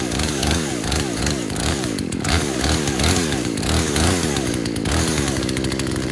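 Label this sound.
chainsaw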